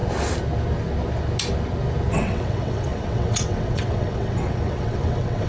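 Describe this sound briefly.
Close-up eating sounds from chewing chicken wings and licking sauce off fingers: chewing with sharp wet lip and finger smacks.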